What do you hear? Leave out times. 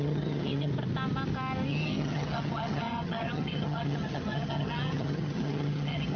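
Car engine hum and tyre noise on a wet road, heard inside the cabin while driving through traffic, with high-pitched voices talking over it throughout.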